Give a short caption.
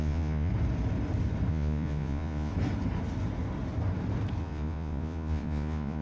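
Blackpool tram no. 715 running along its street track, heard from inside the car: a steady low rumble of wheels and running gear, with a few faint clicks.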